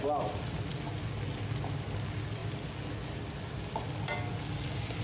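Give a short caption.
Sliced red onions sizzling in hot oil in a wok while a wooden spatula stirs them.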